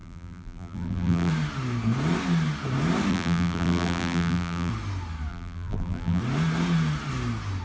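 Suzuki Baleno's 1.6-litre G16B inline-four petrol engine revved repeatedly with the car standing, heard from inside the cabin: idling at first, then four quick blips up to about 5,000 rpm, a drop back toward idle, and one more rev near the end.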